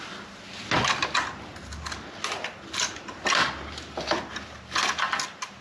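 Hand tools clicking and knocking irregularly against metal and plastic parts at the radiator fan shroud in a Jeep's engine bay, with one louder knock a little past the middle.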